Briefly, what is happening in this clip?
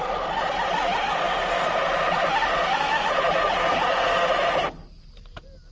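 Traxxas TRX4 RC crawler's electric motor and geared drivetrain whining as it drives, the pitch wavering with the throttle.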